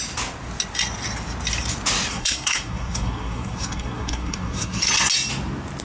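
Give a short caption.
Metal clicks, knocks and clatter from the roller-support arm of an AEG PSU1000 mitre saw stand being slid and knocked in its metal bracket.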